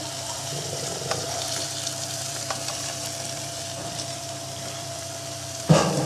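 Water poured from a stainless electric kettle into a ceramic bowl of dried strips to soak them: a soft hissing trickle that turns suddenly into a much louder gush about five and a half seconds in.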